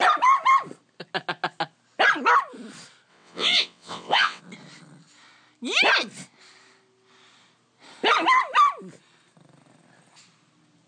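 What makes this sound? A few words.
dog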